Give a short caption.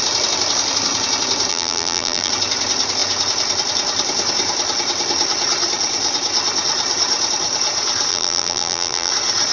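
Consul Maré CWL75 7.5 kg top-loading washing machine in its spin cycle: the basket spinning at speed, a steady mechanical whirring with a light rattle.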